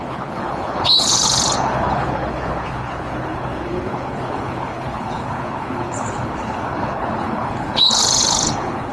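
Spotted Towhee singing: two songs about seven seconds apart, each a sharp opening note run into a fast, buzzy trill lasting under a second.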